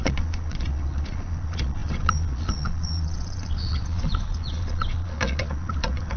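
Small metallic clicks and taps as a quarter-inch stainless steel brake line and its flare nuts are worked loose from the master cylinder by hand, over a steady low rumble. A bird chirps a few times in the middle.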